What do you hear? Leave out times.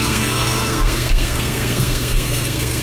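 Steady trickle and wash of a reef aquarium's circulating water, under a low steady hum.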